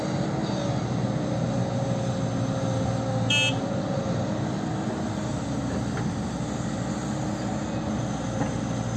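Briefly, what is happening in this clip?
Diesel engines of a JCB tracked excavator at work and a Sonalika MM-35 tractor idling beside it, a steady drone with a few held tones.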